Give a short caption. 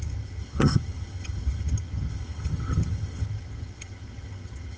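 Underwater handling noise picked up by a speargun-mounted camera.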